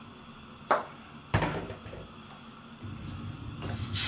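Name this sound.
pouring water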